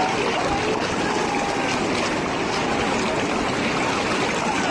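Shallow, rocky river rushing steadily, with water splashing around legs wading through the current.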